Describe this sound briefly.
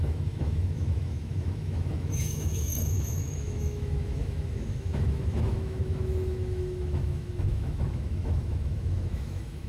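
Hakone Tozan Railway electric train running on its mountain line, heard from inside the car: a steady low rumble of wheels and running gear.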